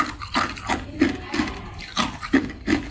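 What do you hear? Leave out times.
Hard clear ice cubes being bitten and chewed.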